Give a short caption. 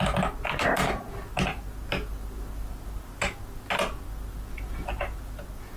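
Computer keyboard keys being pressed.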